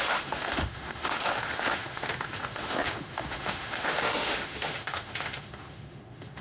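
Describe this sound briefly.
A plastic-wrapped roll of leather being handled and slid out of a yellow shipping mailer.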